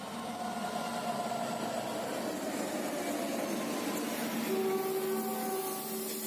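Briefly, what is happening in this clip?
A green light-rail tram runs past on its track. After a cut, a diesel locomotive hauling passenger coaches approaches and sounds its multi-tone horn.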